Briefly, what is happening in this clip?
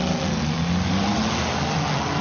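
Several six-cylinder demolition derby cars running hard, their engines revving up and down in overlapping waves as they ram one another, with occasional crunching hits.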